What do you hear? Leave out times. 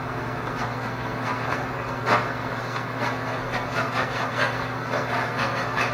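Hand hacksaw cutting through a go-kart frame's metal tubing.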